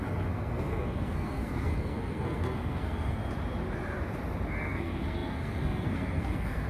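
Crows cawing a few times in short separate calls over a steady low background rumble.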